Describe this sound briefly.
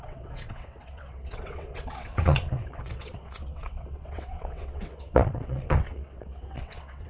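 Close-miked chewing and biting of grilled Filipino barbecue, with wet mouth sounds and many small clicks.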